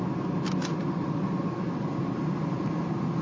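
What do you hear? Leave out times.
Steady cabin noise of a Boeing 747-400 on final approach with flaps extended, heard from a window seat over the wing: a deep rush of its Rolls-Royce RB211 engines and airflow, with a faint steady whine.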